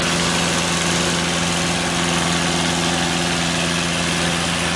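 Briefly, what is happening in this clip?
Perkins four-cylinder diesel engine of a General Power Commander tractor running at idle.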